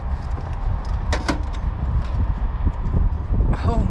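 A heavy vintage mechanical cash register being lifted out of a metal-framed pull-along trolley: a few short knocks and clunks, over a steady low rumble.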